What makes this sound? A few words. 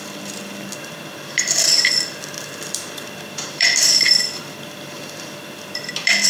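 glass jar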